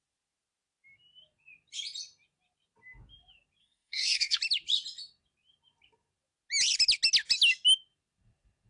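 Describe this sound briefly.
Oriental magpie-robin (kacer) singing: loud bursts of varied whistled and chattering phrases, separated by short pauses. Soft low knocks come in the latter half.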